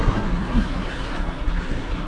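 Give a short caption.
Wind buffeting a moving action camera's microphone, with a steady low rumble and a few short crackles.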